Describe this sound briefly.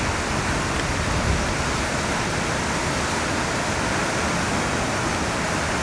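Ocean surf breaking and washing over shoreline rocks, a steady rushing noise, with an uneven low rumble of wind on the microphone.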